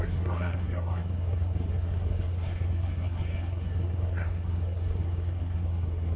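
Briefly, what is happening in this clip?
Jeep engines running with a steady low rumble.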